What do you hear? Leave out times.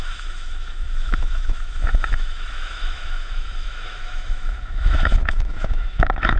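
Snowboard sliding over packed snow, a steady rushing hiss with wind rumble on the microphone.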